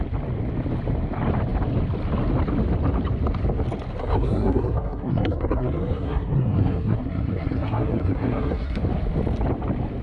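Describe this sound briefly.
Wind buffeting the microphone aboard a Sunfish sailing dinghy under way, with water rushing and splashing along the hull and a few short, sharper slaps.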